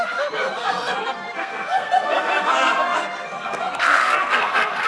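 Audience laughter: many people laughing and chuckling at once, as a laugh track after a joke's punchline.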